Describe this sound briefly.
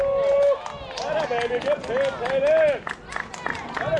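Spectators and players at a youth fastpitch softball game yelling and cheering in high voices, with clapping, as a batted ball is put in play.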